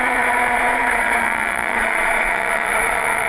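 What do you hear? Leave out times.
Racing motorcycle's engine heard from onboard at high revs.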